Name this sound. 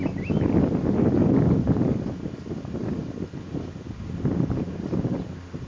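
wind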